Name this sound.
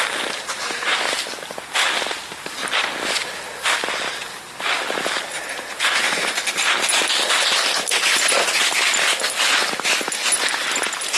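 footsteps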